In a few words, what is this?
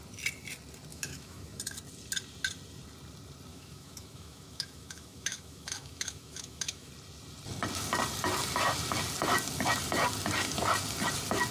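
frying garlic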